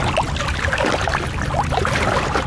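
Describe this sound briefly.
Small waves lapping against the rocks of a lakeshore embankment: irregular little splashes and trickles that come and go throughout.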